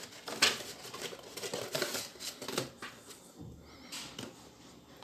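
Hands handling cardboard product boxes: rustling and scraping cardboard with a few light knocks, the clearest just under a second in, at about two seconds and near three seconds.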